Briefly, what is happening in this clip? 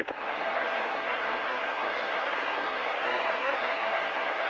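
Single-engine light aircraft's piston engine and propeller at full takeoff power during the takeoff roll and lift-off, heard inside the cockpit as a steady drone.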